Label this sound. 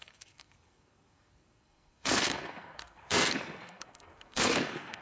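shotgun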